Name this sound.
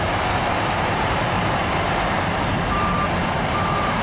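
bulldozer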